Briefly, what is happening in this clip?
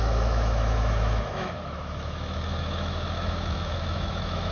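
SAME Laser 150 tractor's diesel engine running with a steady low drone.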